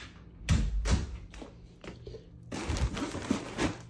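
A plastic poly mailer bag being handled: two thumps about a second in, then a longer crinkling rustle of the plastic near the end.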